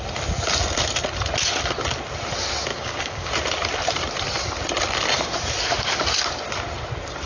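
Thin Bible pages being leafed through and rustled in a search for a passage, with soft scattered clicks and brushes over a low, steady background hum.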